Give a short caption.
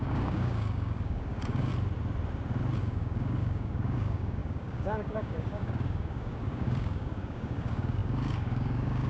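A vehicle engine running steadily, a continuous low drone as from inside or on a moving vehicle, with faint voices over it.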